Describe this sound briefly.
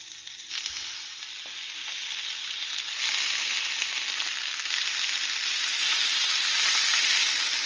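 Broccoli and Worcestershire sauce sizzling in a hot nonstick frying pan.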